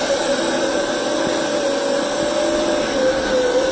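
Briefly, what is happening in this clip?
Eureka Groove robot vacuum running on carpet: a steady whir of its suction motor and brushes, with a hum that wavers slightly in pitch as it moves.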